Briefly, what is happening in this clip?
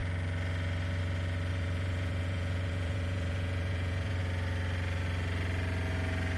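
Diesel engine of a scissor lift running steadily at a fast, even speed.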